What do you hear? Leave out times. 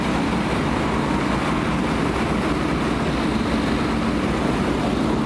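Fire engine running steadily at the fire scene, driving its pump to supply the hose lines laid from it: a constant, loud engine drone with a steady hum that does not change.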